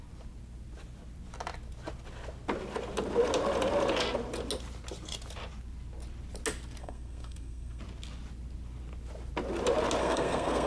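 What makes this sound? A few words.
sewing machine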